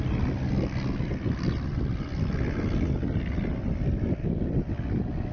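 Aerobatic biplane's propeller engine droning overhead, mixed with wind rumbling on the microphone. Its engine note rises slowly in the second half.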